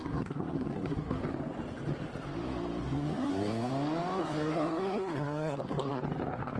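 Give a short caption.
Rally cars accelerating hard on a special stage, engines revving up steeply and dropping back at each gear change, again and again.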